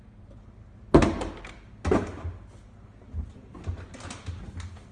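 Two loud thuds about a second apart as a plastic water bottle is flipped and lands, followed by several lighter knocks.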